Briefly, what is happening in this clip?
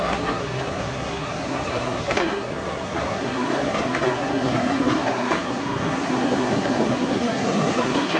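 Diesel engine of a single-drum road roller running close by with a steady hum.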